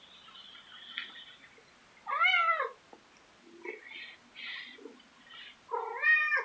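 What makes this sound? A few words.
cat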